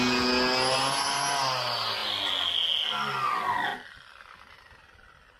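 Electric angle grinder cleaning up the bare steel of a car door shell, its whine sagging in pitch as it bears on the metal. About three and a half seconds in it is lifted off and switched off, the whine falling and fading as the disc spins down.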